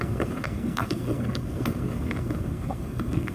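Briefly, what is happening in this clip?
A person chewing a fried, breaded snack, with scattered soft mouth clicks.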